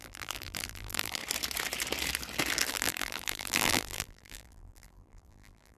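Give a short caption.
A thin clear plastic parts bag crinkling and crackling as it is handled and pulled open.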